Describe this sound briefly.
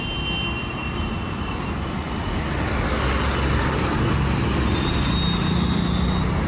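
Highway traffic passing close by, with a heavy truck going past.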